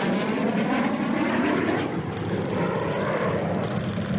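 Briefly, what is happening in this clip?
Jet noise of a Kawasaki T-4 trainer's twin turbofan engines as it dives in and passes close.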